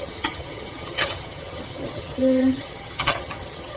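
Steady sizzling from the Power XL Smokeless Grill's hot plate, with metal kitchen tongs clicking a few times as food is picked up. A brief low tone sounds about halfway through.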